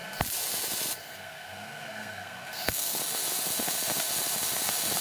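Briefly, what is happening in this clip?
MIG welder arc hissing as a steel rod is welded to a brake pad's steel backing plate.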